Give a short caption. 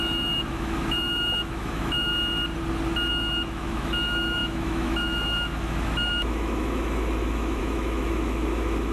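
Reversing alarm of a single-drum soil compactor roller beeping at an even pace over the steady drone of its diesel engine.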